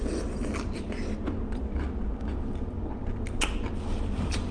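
Close-miked crunching and chewing of a marinated cucumber slice: a run of crisp crackles and clicks, with one sharper crunch about three and a half seconds in.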